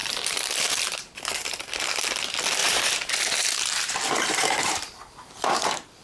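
Clear plastic packaging crinkling in irregular bursts for about five seconds as a power adapter and its cable are unwrapped and pulled out of the bag, then one short, louder rustle about five and a half seconds in.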